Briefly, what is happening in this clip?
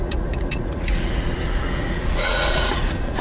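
Handling noise from a camera and its suction-cup mount being adjusted: scattered plastic clicks and knocks.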